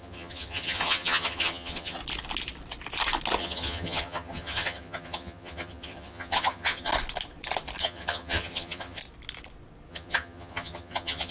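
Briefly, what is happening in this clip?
Plastic wrapper of a baseball card fat pack crinkling and tearing as it is slowly and carefully opened by hand, in irregular spells of crackle with short pauses.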